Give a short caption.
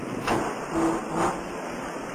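Excavator demolishing a building.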